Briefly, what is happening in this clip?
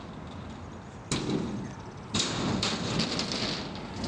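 Stunt scooter wheels rolling over concrete ramps, with many sharp clacks and knocks from landings and the deck hitting the surface, over wind on the microphone.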